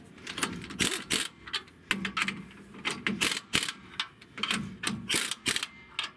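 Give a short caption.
Hand socket ratchet clicking in short runs of strokes, with clinks of metal on metal, as the U-bolt nuts clamping the rear leaf spring to the axle are tightened.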